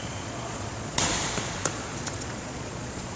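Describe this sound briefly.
Badminton rackets hitting a shuttlecock in a feeding drill.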